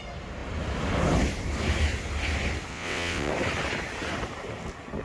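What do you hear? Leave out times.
České dráhy InterPanter electric multiple unit passing close at speed.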